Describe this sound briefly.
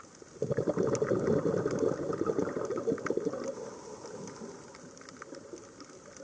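A diver's scuba exhalation.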